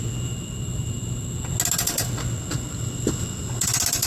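Hand ratchet wrench clicking in two quick runs about two seconds apart as the water pump pulley bolts are turned.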